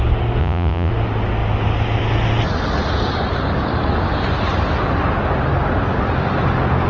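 Straight-piped 4.0 L straight-six of a 1999 Jeep Cherokee XJ heard from a distance as the Jeep approaches, with no muffler. Its low exhaust drone grows slowly louder over a steady hiss of tyres on wet pavement.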